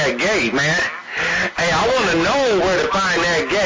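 Voices coming over a CB radio, garbled and unintelligible, over steady radio hiss, with a short break in the talk about a second in.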